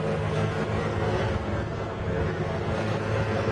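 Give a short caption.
Bus diesel engine running steadily at cruising speed, heard from inside the cabin, with road and wind noise.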